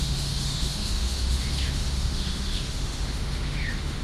瑞發公園, Bade Dist., Taoyuan City - Hot weather
traffic sound, in the Park, sound of birds, Cicada cry